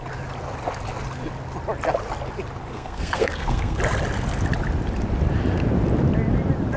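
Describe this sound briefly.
Wind buffeting the microphone over choppy water lapping around a wading angler.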